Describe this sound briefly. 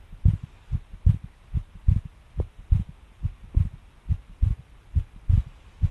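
A person's heartbeat recorded close up.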